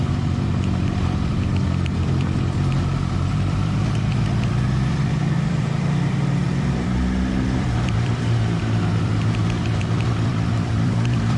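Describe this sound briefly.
Triumph Trident 660's inline three-cylinder engine running at low speed on a rough stony track, its pitch rising and falling with the throttle.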